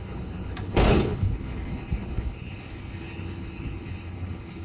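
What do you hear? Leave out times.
Oven door swung shut: a sharp click.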